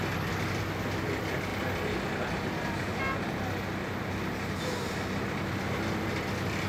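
Steady drone of a city bus's engine and road noise heard from inside the bus as it creeps along in traffic, with a brief high beep about three seconds in.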